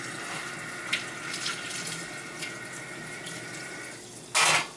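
Kitchen tap running into the sink while a metal vegetable grater is washed, a faint steady flow that stops about four seconds in. A brief loud clatter follows near the end.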